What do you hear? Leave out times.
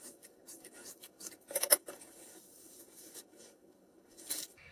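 Scissors snipping through straight hair: a few sharp cuts.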